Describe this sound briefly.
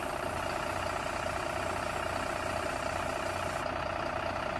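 Mercedes-Benz Citaro bus's OM906hLA 6.4-litre inline-six diesel engine idling steadily, heard close at the open engine bay.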